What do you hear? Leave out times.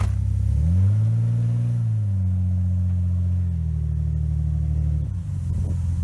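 Jeep Wrangler's engine revving as it drives through mud.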